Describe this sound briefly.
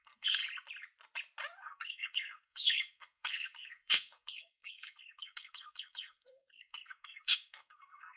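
Several budgerigars chattering: rapid chirps, warbles and squawks with hardly a pause, and a few sharp clicks among them.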